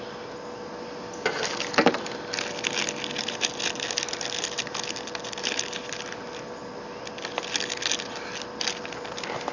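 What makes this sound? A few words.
plastic bag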